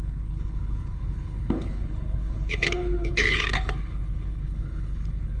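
Metal ladle scraping and knocking against a glazed clay bowl as gravy is spooned over fish curry, with a click a little under two seconds in and a harsh, grating scrape around three seconds in, over a steady low rumble.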